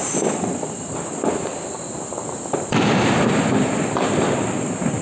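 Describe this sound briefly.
Fireworks and firecrackers going off in a continuous string of bangs and crackling.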